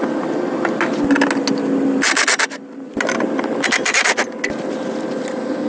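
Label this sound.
impact driver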